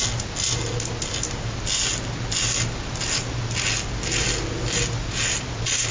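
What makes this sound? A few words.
safety razor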